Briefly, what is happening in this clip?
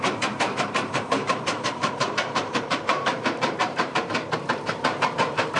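MB BF70 jaw crusher bucket on an excavator crushing rock, its jaw working in a fast, even clatter of sharp knocks while crushed gravel pours out beneath it.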